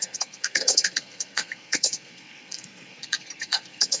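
Typing on a computer keyboard: a fast, uneven run of faint keystrokes as a short phrase is typed.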